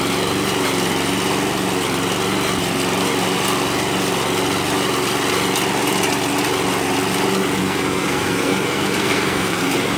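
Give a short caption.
Walk-behind rotary lawn mower's small petrol engine running steadily at an even pitch while the mower is pushed across grass.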